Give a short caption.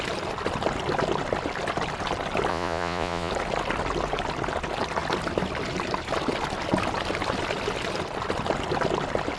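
Running water flowing in a steady, even rush.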